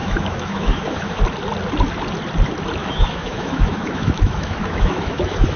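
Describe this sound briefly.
Creek water running steadily over a shallow gravel riffle, with faint, short low knocks throughout.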